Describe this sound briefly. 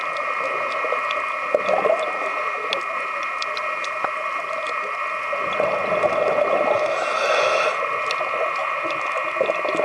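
Underwater ambience: a steady whine of several constant tones.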